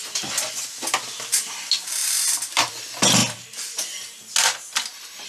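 Handling noise: a black plastic tub holding a tool set down and shifted on a wooden workbench, a string of sharp knocks and clatters, the loudest about halfway through and again just before four and a half seconds in.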